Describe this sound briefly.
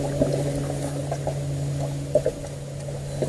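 A boat's motor running steadily, a low, even hum, with a few faint knocks.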